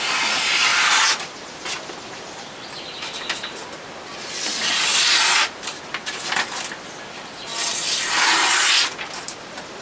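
Freshly sharpened kitchen knife slicing down through a sheet of scrap paper held on edge: three swishing cuts, each about a second and a half and growing louder toward its end, with a fourth starting near the end. The paper is cut smoothly rather than ripped, the test of a sharp edge.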